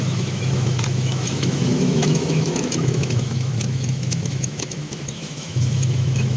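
Small metallic clicks and light jingling as hands work the hoses and fittings around a carburetor. A low steady hum runs underneath, drops out for a moment past the middle, then cuts back in suddenly.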